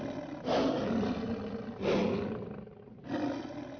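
The MGM studio logo's recorded big-cat roar, sounding four times in a row, each roar starting loud and then fading.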